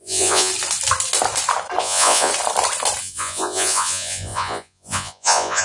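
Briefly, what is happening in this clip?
Diced carrots dropped by the handful into a pan of water, splashing and plopping in irregular bursts.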